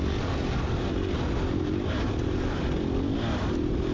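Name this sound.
motorcycle engine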